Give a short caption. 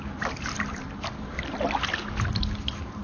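Double-bladed kayak paddle strokes: the blades dipping into the river and splashing, with water trickling off them between strokes.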